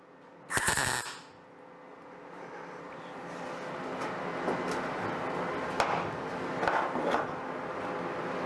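Two short MIG tack welds on the thin sheet-metal roof seam: one brief burst about a second in, another near the end. A steady hum builds slowly in between.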